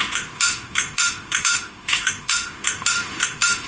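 Turn-signal flasher relay of a 1985 Honda Elite 150 scooter clicking steadily as the rear turn signal flashes, about three to four sharp clicks a second, each with a brief ring.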